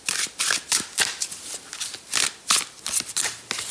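A deck of tarot cards shuffled by hand: an irregular run of quick, sharp card strokes, with a short pause after about a second, stopping just before the end.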